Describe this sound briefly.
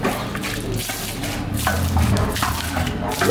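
Water flung by hand from a steel pot, splashing onto the pavement and wall in a quick irregular series of splashes, over a steady low hum.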